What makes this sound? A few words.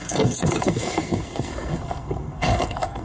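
camper latch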